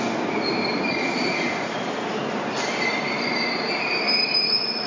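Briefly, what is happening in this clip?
London Underground 1972 Stock tube train braking into the platform and coming to a stand.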